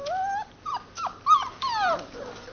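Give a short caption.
Labrador-mix puppies whining: a string of short, high, falling whimpers.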